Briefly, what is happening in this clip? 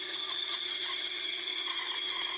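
Bandsaw cutting through a thick block of wood.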